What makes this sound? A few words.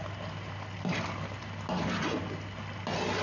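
stirring pot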